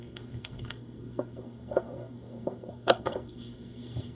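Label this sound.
handling noise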